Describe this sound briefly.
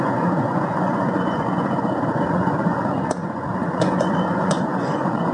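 A steady, even hum-like noise.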